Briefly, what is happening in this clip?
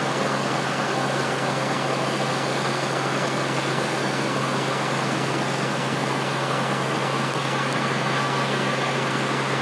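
Robinson R44 Raven II helicopter in cruise flight, heard from inside the cabin: its Lycoming IO-540 six-cylinder engine and rotors make a loud, steady drone with a constant low hum that does not change.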